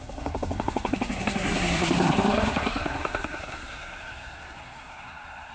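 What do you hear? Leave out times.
Helicopter flying past.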